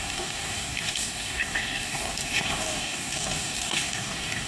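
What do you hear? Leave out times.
Cat eating raw meat from a steel bowl: faint, scattered clicks of chewing.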